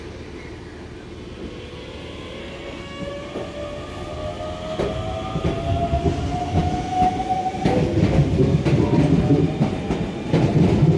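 A train approaching along the rails, growing steadily louder with a rising whine. From about seven and a half seconds in it becomes a heavy rumble with clattering knocks as the wheels run over the rail joints.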